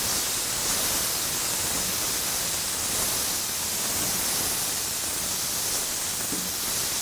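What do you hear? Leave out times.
Smashed 80/20 ground beef patty sizzling steadily on a hot flat-top griddle as it is pressed and smeared thin with a steel spatula.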